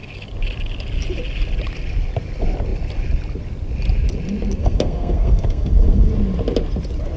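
A spinning reel whirring as a small fish is reeled in and swung aboard, with scattered handling clicks, over a steady low rumble.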